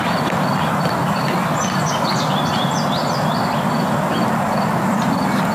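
Birds chirping over a steady outdoor background hum, with a cluster of quick high chirps about one and a half seconds in and a faint high note repeating over and over.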